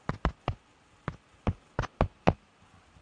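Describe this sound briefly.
Irregular sharp taps and clicks close to the microphone, coming in small clusters with short quiet gaps between them.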